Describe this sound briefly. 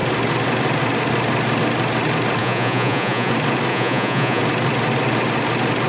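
A steady mechanical drone from a running motor or engine, even and unchanging, with no distinct knocks or clicks.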